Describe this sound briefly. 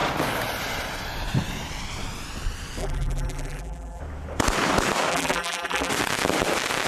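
Panda Red Heat fan-shaped firework cake (460 g NEM) firing: a fast, dense run of shots launching and bursting, with crackling.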